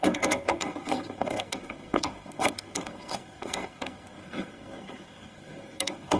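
Irregular light clicks and taps of a metal screwdriver tip prodding wires and solder joints inside a guitar amplifier chassis. There is one sharper click just before the end.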